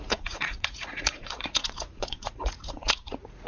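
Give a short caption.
Close-miked biting and chewing of spicy grilled seafood skewers: a dense, uneven stream of quick clicks from the mouth.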